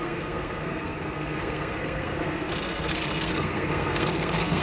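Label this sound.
lathe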